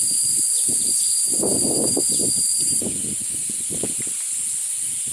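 Steady high-pitched insect chorus, with a thin steady whine in it that stops about two and a half seconds in. Over it comes irregular close rustling and crackling, busiest around one and a half seconds in.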